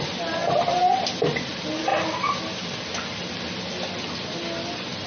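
Instant coconut milk squeezed from a sachet into a plastic jug of blended spice paste and water: thin liquid trickling and splashing, with a few light clicks from handling the sachet and jug.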